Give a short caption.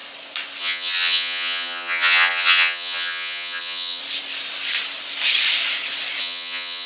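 Soft footsteps and rustling of clothing or curtain fabric as someone moves about a room, in irregular swishes.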